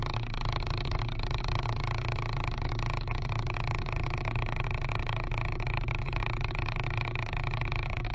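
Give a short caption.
The RIB's outboard motor running steadily, with a low drone and higher steady tones.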